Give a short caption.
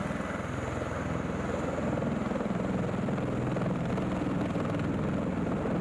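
MV-22B Osprey tiltrotor's two Rolls-Royce AE 1107C turboshaft engines and proprotors running at high power for takeoff and hover, a steady heavy rotor drone with turbine hiss.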